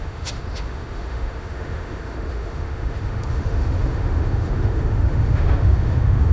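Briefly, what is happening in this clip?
Boeing 737 airliner on landing approach.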